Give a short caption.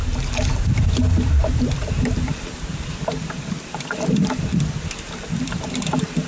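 Water lapping against the hull of a small wooden outrigger boat, with scattered light clicks and knocks.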